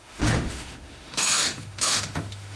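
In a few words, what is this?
oven door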